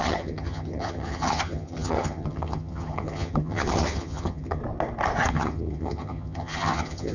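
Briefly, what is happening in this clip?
Sports-card boxes and foil-wrapped card packs being handled: wrappers crinkling, with frequent irregular knocks and clicks as boxes are opened and packs and boxes are set down on a table.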